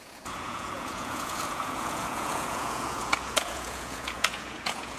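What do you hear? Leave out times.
Skateboard.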